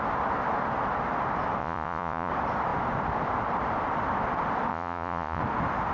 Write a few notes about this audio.
Neskuchny sad. I recorded what was happening around me. Mostly you can hear the sound of passing cars. The evening of January 27, 2020. The sound was recorded on a voice recorder.